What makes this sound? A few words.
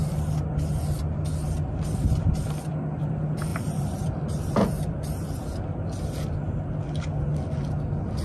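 spray can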